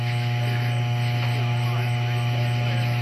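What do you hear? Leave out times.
A steady low electrical mains hum with a ladder of higher overtones, holding an even level throughout.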